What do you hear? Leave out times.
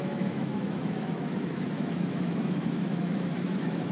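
Steady noise of road traffic, an even low hum without breaks.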